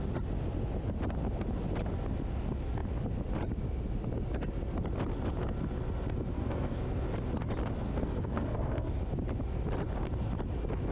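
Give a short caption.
Steady wind noise buffeting a GoPro action camera's microphone on a moving Yamaha NMAX scooter, with the scooter's engine running underneath at a steady cruising speed.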